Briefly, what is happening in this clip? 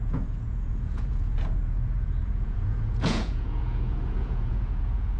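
A truck engine idling with a steady low rumble. A few light clicks come early.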